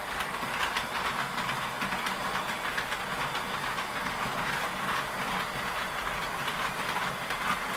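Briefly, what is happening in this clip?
Roco HO-scale model train running on its track: a locomotive pulling passenger coaches, giving a faint steady rolling noise with a light patter of small clicks from the wheels on the rails and a thin steady whine.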